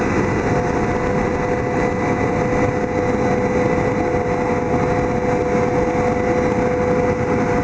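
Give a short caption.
CAT 660 water truck running, its engine driving the PTO-driven Berkeley water pump, with the steady rushing hiss of water blasting from the spray heads. A steady whine rides over it, stepping slightly in pitch a few times.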